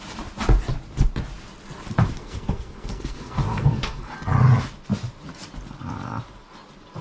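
Two German Shepherds play-fighting: deep growls in the middle of the scuffle, with several sharp knocks and thumps in the first couple of seconds.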